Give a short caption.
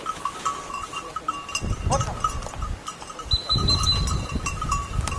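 Small bell on a hunting dog's collar ringing irregularly as the dog moves.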